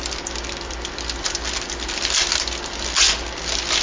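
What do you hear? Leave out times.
Clear plastic packaging crinkling as it is handled, in scattered sharp crackles.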